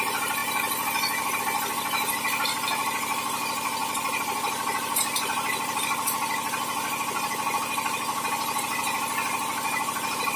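Dongfeng 26 HP diesel engine running steadily while driving a 20 kW genset dynamo under the load of an arc welder, with the crackle of the stick-welding arc.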